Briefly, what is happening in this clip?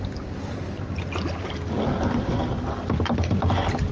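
Water lapping and dripping around a kayak, with paddle splashes and small knocks over a low steady rumble.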